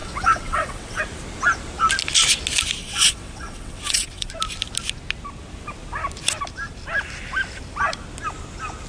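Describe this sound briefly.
Hunting hounds yelping and giving tongue in chorus.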